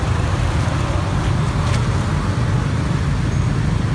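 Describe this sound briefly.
A steady low rumble of outdoor background noise, with a few faint ticks and no calls from the monkeys.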